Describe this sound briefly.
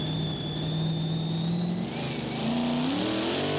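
Mini rod pulling tractor's supercharged engine idling.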